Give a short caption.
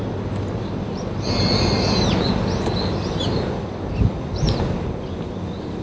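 Wild birds chirping and calling in short notes over a steady low rumble.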